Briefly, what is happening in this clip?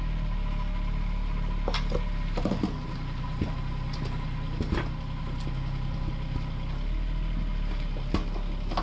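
Kubota U10 mini excavator's diesel engine running steadily as the machine lifts an emptied heating-oil tank out of the ground on a strap.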